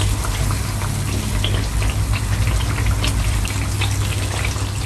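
Empanadillas deep-frying in sunflower oil at medium heat: a faint, steady, gentle bubbling with scattered small crackles and pops.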